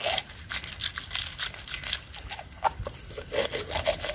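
Whole fish scrubbed back and forth by hand on a wet, rough concrete slab: a quick run of wet scraping strokes. Rubbing it on the stone strips off the slime and its fishy smell.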